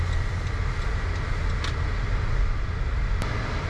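Steady low rumble of road noise from a car being driven, with one sharp click about three and a half seconds in.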